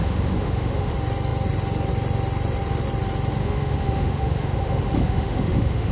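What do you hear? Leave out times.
Motorcycle engine running steadily with a low rumble.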